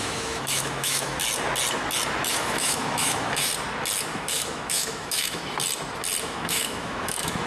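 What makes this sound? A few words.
ratchet wrench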